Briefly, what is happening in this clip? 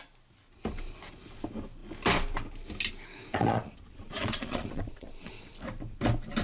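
Garrard 202A phonograph motor being lifted off and handled over its motor plate: a series of clunks and knocks.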